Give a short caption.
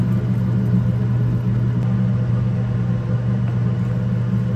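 A steady low hum of a running appliance motor, with faint pattering and an occasional click over it.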